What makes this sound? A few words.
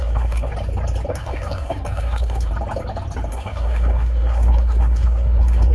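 running water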